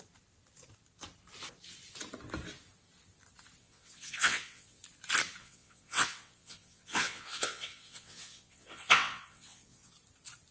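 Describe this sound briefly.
Slime being squeezed and pressed by hand, making sharp pops and clicks in quick, irregular succession.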